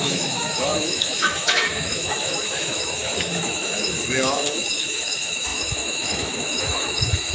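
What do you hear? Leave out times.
Crickets or other night insects calling in a steady chorus of high-pitched trills, with faint distant voices underneath.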